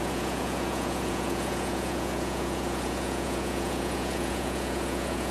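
Farm tractor engine running steadily at idle, turning a belt-driven grain mill grinding flour. Its hum holds an even pitch and level.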